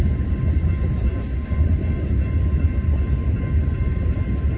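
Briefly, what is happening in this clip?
Freight train of covered hopper cars rolling past: a steady low rumble of steel wheels on rail.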